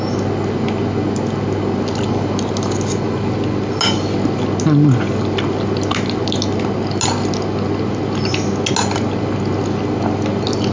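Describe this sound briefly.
Metal spoon clinking against a ceramic bowl of macaroni salad while eating: about a dozen sharp, irregular clinks over a steady low hum.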